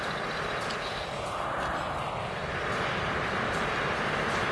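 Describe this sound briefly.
NYC Subway 1 train approaching through the tunnel into a station: a continuous rumble and rush of wheels on rails that grows slightly louder as it nears.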